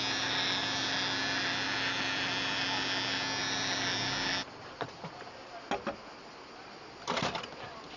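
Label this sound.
electric motor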